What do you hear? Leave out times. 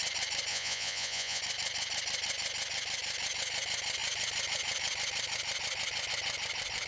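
Scale Heisler locomotive's two-cylinder V engine (2 1/8" bore, 2" stroke) running steadily on compressed air at about 20 psi, each exhaust puff hissing in a fast, even beat. It runs smoothly, with very little vibration.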